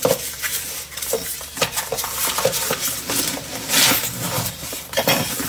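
Rustling of a plastic piping bag being opened and worked down into a cup, with scattered light taps and one louder rustle about three and a half seconds in.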